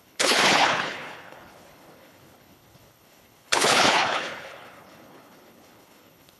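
Two shots from a DPMS AR-15 rifle firing soft-point .223 hunting rounds, about three and a half seconds apart, each a sharp crack that dies away over about a second, fired to check the rifle's zero.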